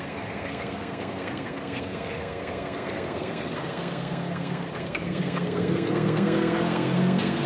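A road vehicle's engine running nearby, growing louder from about three and a half seconds in and peaking near the end, over a steady hum of street noise.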